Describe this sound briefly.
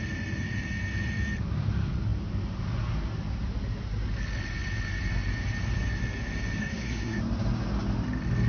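Small bench grinder running, its disc grinding the side of a steel 6201 bearing ring held in pliers to shape it into a bushing.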